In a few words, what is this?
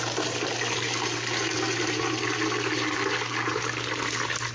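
running water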